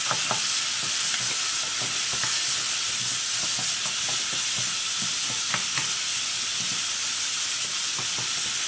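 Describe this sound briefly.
Chicken pieces with sliced onion and garlic sizzling in hot oil in a nonstick wok over a gas flame. A wooden spatula scrapes and taps against the pan at irregular moments.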